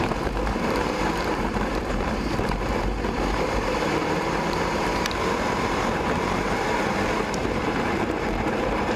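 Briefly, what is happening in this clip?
Sport modified dirt-track race car's engine heard from inside the cockpit, running at reduced pace under a caution, its pitch rising and falling gently over steady wind and chassis noise.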